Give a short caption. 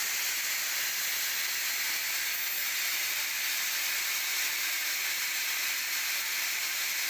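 Log band saw sawing through a teak log: a loud, steady, high hiss of the blade in the wood.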